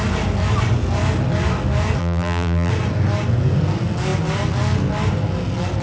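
Several race car engines running together around the track, a steady level with some engines revving up and down.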